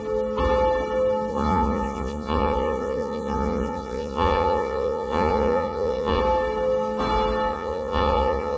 Sunday church-bells. Recorded with H2N, no editing.